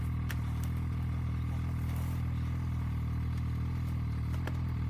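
Snowmobile engine idling steadily, with two faint clicks, one near the start and one near the end.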